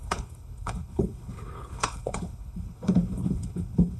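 A few faint, scattered clicks and knocks of objects being handled, over a low steady hum.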